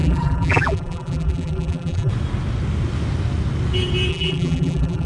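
Busy street traffic, mostly motor scooter engines running in a steady low rumble. A brief falling squeal sounds near the start, and a short horn beep about four seconds in.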